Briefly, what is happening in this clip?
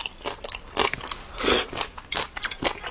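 A person chewing and biting into spicy noodles and small shrimp, close to a clip-on microphone: a steady run of wet mouth clicks and crunches.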